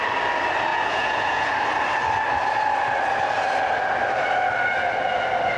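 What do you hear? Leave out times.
Pågatåg electric multiple-unit train passing, its whine sliding slowly down in pitch over the rumble of the wheels on the rails.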